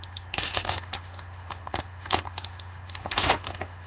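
Foil trading-card pack being torn open by hand, the wrapper crinkling and crackling in short irregular bursts, loudest about two and a third seconds in and again around three and a half seconds in.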